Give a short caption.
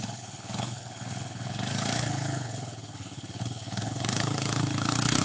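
Quad bike engine revving in repeated bursts under heavy load.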